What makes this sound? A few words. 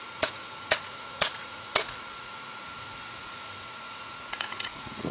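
hammer on anvil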